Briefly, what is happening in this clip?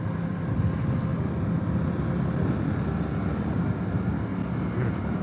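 Motorcycle engine running steadily at highway cruising speed, with wind rushing over the camera.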